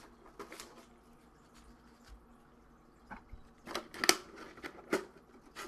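Rustling and scattered sharp clicks and knocks as a Pokémon trading card tin and the cards and packs inside it are handled; the loudest knocks come about three and a half seconds in.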